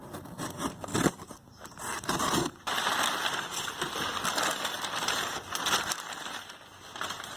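Utility knife slitting packing tape on a cardboard box, then crumpled kraft packing paper being pulled out, crinkling and rustling loudly for several seconds.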